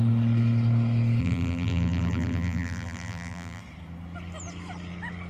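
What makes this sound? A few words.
vehicle engine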